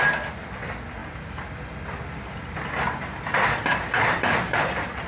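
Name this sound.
hydraulic breaker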